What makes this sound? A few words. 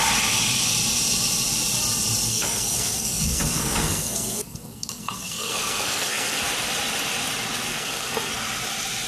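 fizzing liquid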